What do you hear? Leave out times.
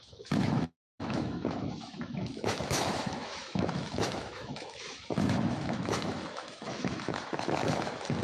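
Fireworks going off.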